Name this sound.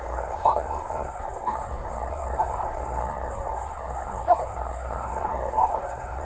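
turkey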